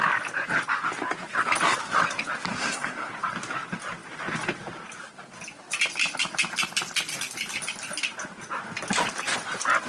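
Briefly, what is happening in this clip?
Two wheaten terriers play-fighting, making continuous rough dog vocal noises.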